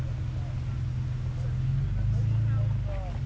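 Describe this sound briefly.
Jeep engine running under steady throttle as it crawls up a rock ledge, its pitch rising and falling with the load.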